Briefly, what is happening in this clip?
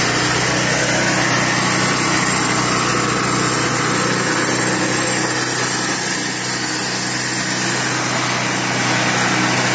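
Wood-Mizer portable band sawmill running, its gasoline engine at steady speed while the band blade saws through a cedar cant.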